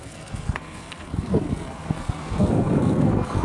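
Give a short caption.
Bicycle tyres rolling over a dirt pump track.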